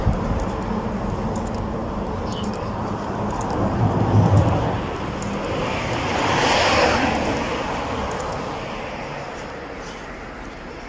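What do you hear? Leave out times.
A car passes along the street.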